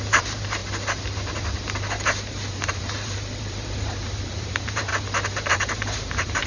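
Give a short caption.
Pen writing Chinese characters on a sheet of paper: short scratchy strokes in quick irregular runs, with a steady low hum beneath.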